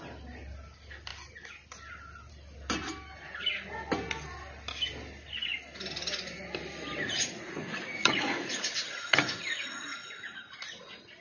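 Metal spatula clinking and scraping on a stainless steel plate while bhaji is spread onto toasted buns, with several sharp knocks. Birds chirp in the background.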